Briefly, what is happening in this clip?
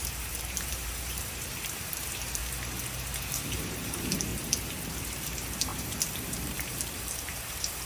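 Steady rain falling.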